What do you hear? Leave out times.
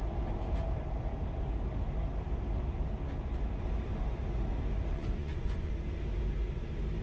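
High-speed train running at speed: a steady low rumble.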